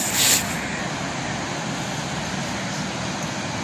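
Steady rushing noise of river water flowing hard through a barrage, with a brief hiss in the first half second.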